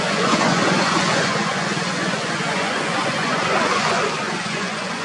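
Steady outdoor background noise, an even hiss-like hum with no distinct event standing out.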